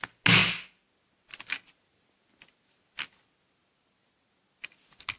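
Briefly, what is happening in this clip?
Plastic Blu-ray case being handled: a quick run of clicks and taps.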